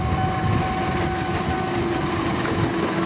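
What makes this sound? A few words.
diesel train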